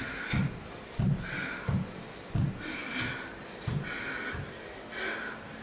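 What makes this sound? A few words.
breathing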